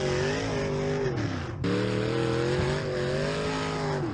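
Demolition derby car's engine revving hard, heard from inside the cockpit. The revs drop sharply about one and a half seconds in and again near the end, each time climbing straight back up as the driver works the shifter.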